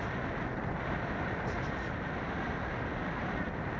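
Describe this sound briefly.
Twin electric motors of a Multiplex EasyStar RC plane converted to twin motors, whining high and steady.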